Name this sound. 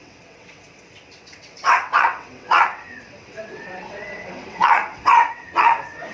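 dog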